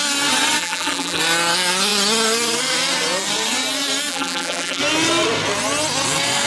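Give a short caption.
Several 1/5-scale RC off-road trucks' small two-stroke petrol engines racing, their overlapping engine notes rising and falling in pitch as each accelerates and lets off.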